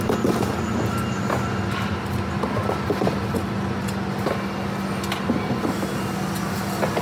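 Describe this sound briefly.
A car running, heard from inside the cabin: a steady engine and road hum, with scattered small clicks and knocks.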